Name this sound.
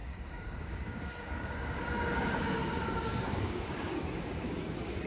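freight train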